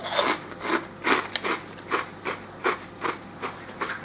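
A person chewing a mouthful of popped potato crisps close to the microphone: a steady run of crisp crunches, about three a second.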